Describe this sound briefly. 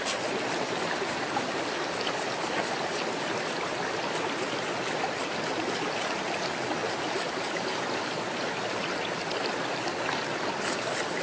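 A shallow rocky stream running steadily.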